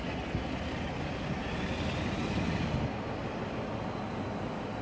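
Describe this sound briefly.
Class 47 diesel-electric locomotive, with its Sulzer twelve-cylinder engine under power, pulling a passenger train away and approaching, wheels running over the track.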